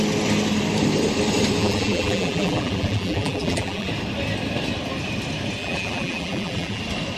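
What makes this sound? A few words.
train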